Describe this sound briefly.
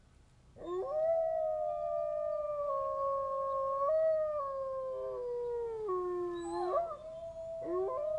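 Wolves howling, set off by sirens in the distance.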